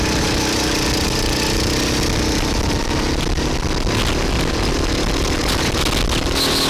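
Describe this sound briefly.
Rental go-kart's small engine running hard, heard from the driver's seat over a heavy rushing of wind on the microphone.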